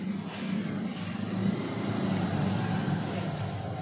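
A steady low rumble with a hiss over it, swelling a little through the middle and easing toward the end, like a motor vehicle running nearby.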